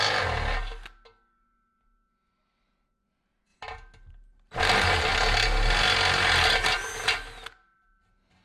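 DeWalt cordless drill with a step drill bit cutting through a chrome light bar, in two runs. The first winds down about a second in; the second runs from just before the middle until near the end.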